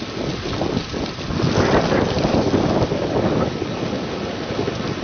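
Wind rushing over the microphone of a camera on a moving road bicycle, a steady noise that rises and falls in level.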